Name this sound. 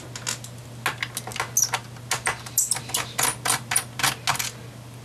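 screwdriver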